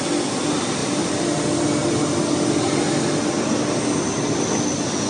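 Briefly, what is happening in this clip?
Kärcher IVR-L 65/12-1 Tc industrial wet-and-dry vacuum cleaner running steadily: a constant rush of air with a steady hum, broken by a few brief knocks.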